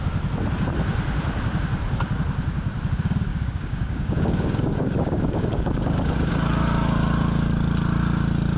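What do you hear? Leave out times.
Motorcycle engine running as the bike sets off.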